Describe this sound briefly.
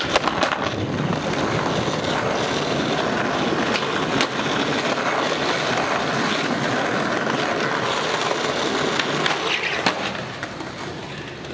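Skateboard wheels rolling over concrete pavement, with many sharp clacks of the board striking the ground.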